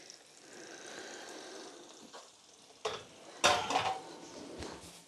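Hot pan juices sizzling softly on a metal baking tray of chicken, then the tray clattering and clanking as it is handled into the oven, the loudest knock about three and a half seconds in.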